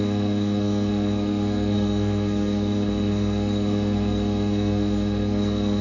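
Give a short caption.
Steady electrical mains hum, a buzz with many overtones that does not change.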